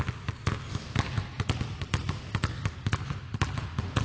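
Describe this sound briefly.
Two basketballs dribbled at once on a hardwood gym floor.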